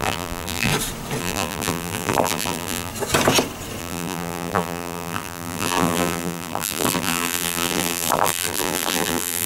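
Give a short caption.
Hard plastic model-kit parts of a 1/72 Airfix Heinkel He 111 clicking and tapping as the lower wing half is fitted and pressed onto the upper wing.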